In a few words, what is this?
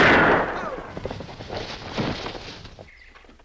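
gunshot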